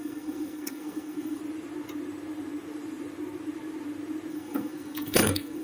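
Desktop hydraulic injection molding machine humming steadily as it runs. A few faint clicks are followed by a loud clack about five seconds in, as the toggle clamp shuts the mold.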